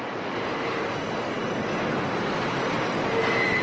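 New York City subway train running through a tunnel toward the listener: a loud, steady rumble and rattle of wheels on track, with a faint thin whine about three seconds in.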